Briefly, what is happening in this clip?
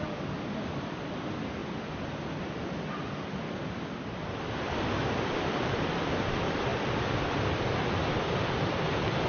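Rushing water of a fast, rocky river running over rapids.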